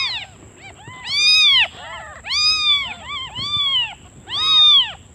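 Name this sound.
kitten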